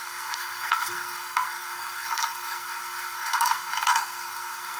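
Hot soldering-iron tip and screwdriver worked against a red plastic strobe lens while it is heat-reshaped, giving about half a dozen sharp, irregular clicks and ticks.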